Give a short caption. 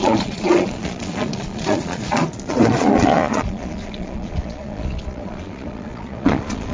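Water jetting from a garden hose and splashing on a scooter's plastic body panels and floorboard, spattering unevenly.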